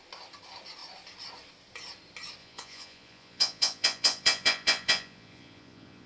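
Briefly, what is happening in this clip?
A metal spoon stirring and scraping crumbled tofu around a metal kadai while it fries, with a steady sizzle under scattered scrapes.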